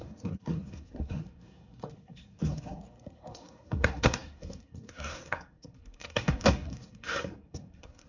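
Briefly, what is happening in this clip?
A knife and garlic cloves knocking and tapping irregularly on a plastic cutting board, with short rustles as the papery skins are peeled off.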